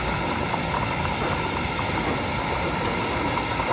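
Pasta in a pot of water at a rolling boil: steady bubbling with many small pops.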